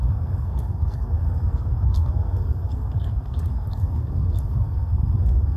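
Raccoon chewing and crunching pieces of dry food, over a steady low rumble, with a louder knock near the end.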